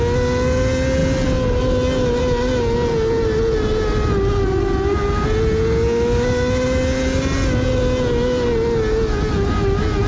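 Dirt-track race car engine heard from onboard at racing speed, its pitch sagging twice as the driver lifts for the turns and climbing again down the straights, over a rough rumble.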